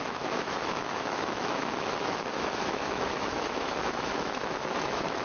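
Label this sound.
rain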